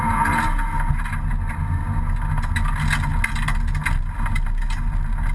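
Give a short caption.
Rally car's engine idling steadily, heard from inside the caged cabin.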